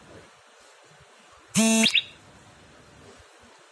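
A short, loud buzzer-like beep about two seconds in, lasting about a third of a second, ending in a brief upward chirp.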